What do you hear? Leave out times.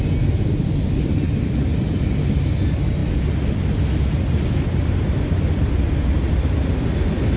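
CSX freight train's cars (covered hoppers, autoracks and tank cars) rolling past on steel wheels and rails: a steady, loud, deep rumble.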